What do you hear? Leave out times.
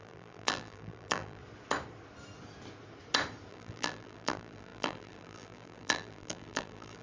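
A large knife chopping whole raw green mangoes, stone and all, into chunks on a round wooden chopping block.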